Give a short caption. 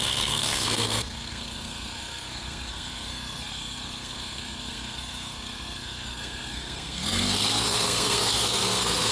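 Four-stroke brush cutter with a nylon-line trimmer head running at high revs while cutting grass, with a steady high whine.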